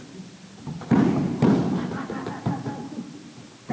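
Strikes landing on Muay Thai pads held by a coach: two sharp smacks about half a second apart a second in, then a couple of fainter hits.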